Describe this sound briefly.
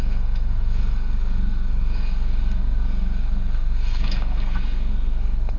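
Toyota car engine idling steadily close by.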